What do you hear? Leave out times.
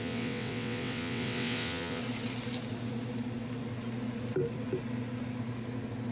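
Meat and rice sizzling in a hot cast-iron Dutch oven over a steady low hum.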